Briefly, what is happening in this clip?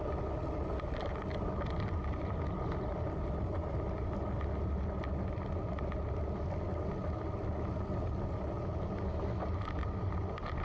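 Steady wind rush and road rumble from a road bicycle ride, picked up by a handlebar-mounted camera at around 30 km/h on wet asphalt. It is loud and even throughout, with a heavy low rumble.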